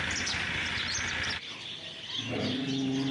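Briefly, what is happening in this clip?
Birds chirping and calling in rural morning ambience.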